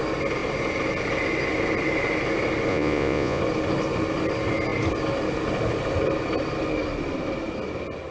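Metal lathe running steadily with a cue shaft spinning in its three-jaw chuck, then winding down and going quiet near the end as it is switched off.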